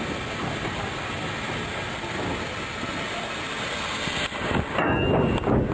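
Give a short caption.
Small tank steam locomotive giving off a steady hiss and rumble.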